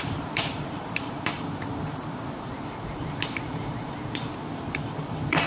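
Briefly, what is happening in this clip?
Wood fire in a maple-sap boiling stove crackling.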